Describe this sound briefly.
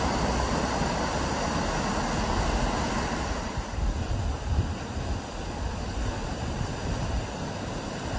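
Heavy surf of a rough sea breaking on a beach, a steady rushing noise.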